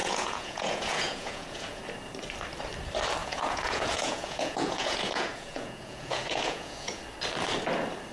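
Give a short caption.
Footsteps crunching over loose rubble, crumbled plaster and broken boards, in irregular bursts of crunches with a few sharper knocks.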